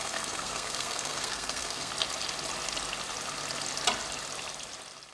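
A frying pan of eggplant, potato and tomato stew sizzling steadily as beaten egg is poured in, with a couple of light clicks; the sizzle fades out near the end.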